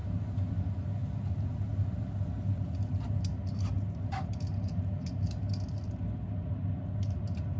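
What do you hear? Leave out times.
Spaghetti bubbling in a frying pan on a gas burner: a steady low rumble and sizzle, with a few light clinks of a utensil against the pan.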